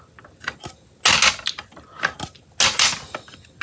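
Hard plastic PSA grading slabs clacking against each other as they are lifted off and set down on a stack, several sharp clacks at irregular intervals.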